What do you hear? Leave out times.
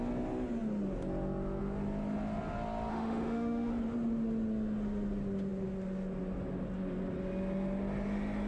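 Acura Integra Type R's 1.8-litre four-cylinder VTEC engine heard from inside the cabin, running hard at high revs on track.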